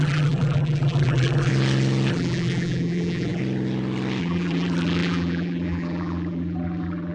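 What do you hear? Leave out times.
Propeller-driven piston-engine aircraft flying past.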